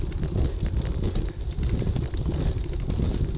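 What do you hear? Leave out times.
Bicycle climbing slowly over rough cobbles: an uneven, rattling rumble from the tyres and bike-mounted camera, mixed with wind on the microphone.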